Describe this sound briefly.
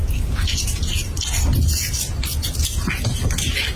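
A Shih Tzu chewing a mouthful of food taken off a fork.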